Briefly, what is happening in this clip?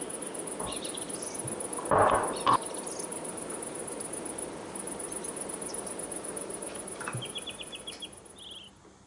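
Steady, high-pitched insect chirring with a few bird chirps over it. A metal spoon clinks against a jar or a glass jug as ingredients are spooned in.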